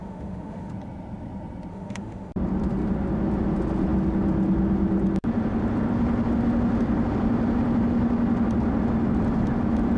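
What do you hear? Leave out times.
Car engine and road noise heard from inside a moving car: a steady drone with a low hum.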